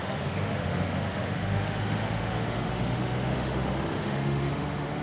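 Road traffic running past: the steady hum of car and motorbike engines with tyre noise, one engine hum growing stronger through the middle and easing off again.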